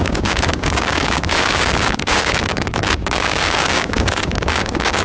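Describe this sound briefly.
Strong storm wind blowing across the microphone: a rough, crackling hiss with many brief dropouts.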